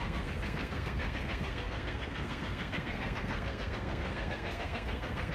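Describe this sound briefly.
Passenger coaches rolling past on the rails, with a steady rumble of wheels and clickety-clack over the rail joints.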